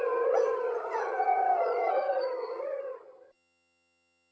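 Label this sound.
wolf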